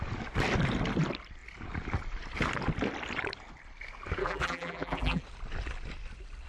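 Water splashing and sloshing around a camera held at the sea's surface, in irregular surges about once a second as the swimmer moves through the water.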